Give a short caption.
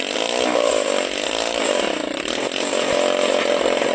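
Small engine of a homemade helicopter rig running hard, its pitch rising and falling repeatedly as the revs change.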